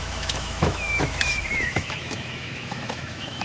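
A parked SUV's engine idling as a low rumble that drops away about one and a half seconds in, with a single sharp click about half a second in as the rear door is unlatched.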